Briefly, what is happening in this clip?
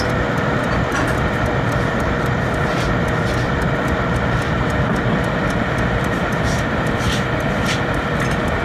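Steady hum of a running kitchen fan or motor with a constant whine, broken by a few sharp clicks.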